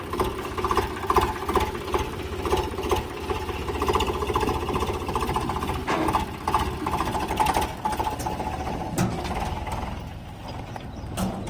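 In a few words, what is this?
tractor engine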